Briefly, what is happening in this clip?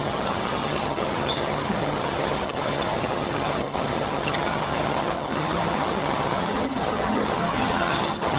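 A steady, high-pitched chirring of an insect chorus throughout.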